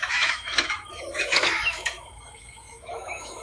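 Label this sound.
metal tools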